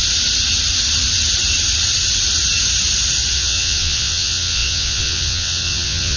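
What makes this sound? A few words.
insects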